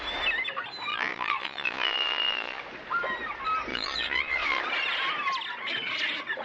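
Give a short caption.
A dense chorus of many birds calling over one another, with many wavy, rising-and-falling calls overlapping without a break.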